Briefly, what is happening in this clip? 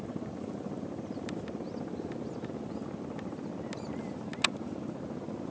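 A steady low rumble.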